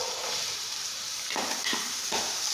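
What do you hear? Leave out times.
Sliced white onions sizzling steadily as they hit hot cooking oil in a granite-coated pot. Several sharp knocks come from the wooden spoon and bowl against the pot as the onions are tipped in and stirred.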